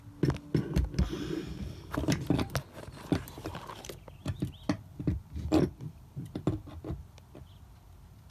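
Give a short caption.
Ryobi cordless drill drilling pilot holes in a wall.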